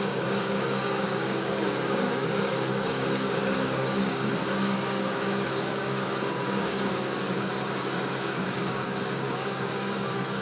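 Kubota SR-J5 combine harvester running steadily while cutting rice: a constant engine drone with several held tones from the engine and threshing machinery.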